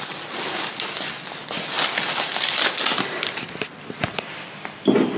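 Handling noise on a phone's microphone: clothing and hands rustling and crinkling against it, with scattered small clicks, and a louder muffled rub near the end.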